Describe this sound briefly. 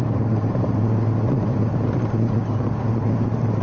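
Steady engine and road drone of a moving road vehicle heard from inside it, a constant low hum under even tyre and traffic noise, with no change in pace.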